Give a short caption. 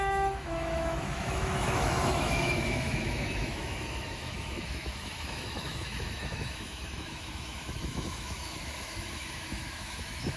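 Locomotive-hauled container freight train passing.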